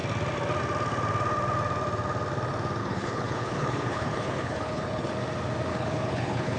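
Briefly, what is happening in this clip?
Motorbike running steadily while riding along a street, with road noise.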